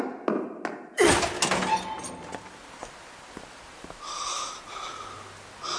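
A person panting in short, hard gasps, then a loud bang about a second in, like a door flung open.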